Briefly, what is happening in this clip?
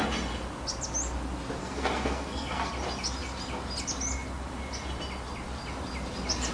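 Hydraulic excavator's diesel engine running steadily while its bucket tears into brush.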